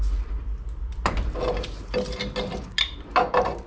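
Irregular knocks and clicks of metal parts being worked on a pipe valve and its couplings, some followed by a short metallic ring.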